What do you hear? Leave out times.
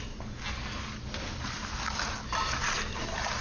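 Horsehair-and-nylon concrete finishing broom dragged in repeated strokes across wet concrete, its bristles scraping the surface to give a fresh slab a broom finish.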